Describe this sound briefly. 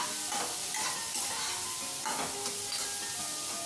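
Green peas and paneer cubes sizzling in a kadai as they are stir-fried.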